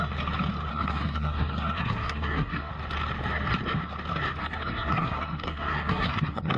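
Close-quarters melee in full steel plate armour heard from a chest-mounted camera: a steady low rumble of the camera being jostled and rubbed by armour, with frequent clanks and knocks of steel plate and weapons. A sharp knock near the end.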